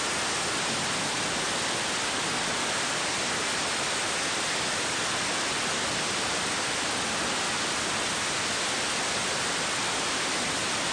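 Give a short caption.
Freefall wind rushing over the camera's microphone: a loud, steady hiss that does not change.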